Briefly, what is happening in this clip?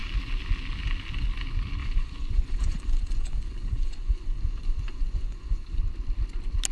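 A mountain bike riding over a dirt and grass track: a steady low rumble of tyres and wind on the microphone, with a few sharp clicks and knocks from the bike.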